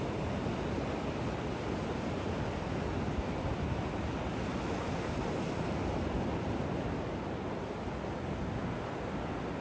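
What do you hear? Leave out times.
Ocean surf crashing on a beach.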